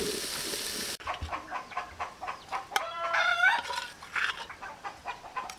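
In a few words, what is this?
chicken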